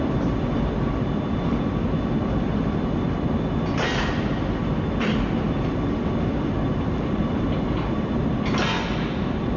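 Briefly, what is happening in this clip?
Automated assembly-line machinery running with a steady mechanical hum, broken by scattered sharp clicks and knocks.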